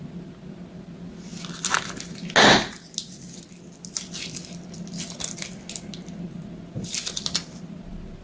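Plastic zip-lock bag crinkling as white slime mixture is squeezed out of its corner into a glass dish. There is one loud sharp rip of the plastic about two and a half seconds in, then short intermittent rustles.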